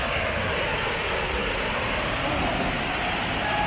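Steady rushing of a waterfall, an even noise with no rhythm, with faint voices near the end.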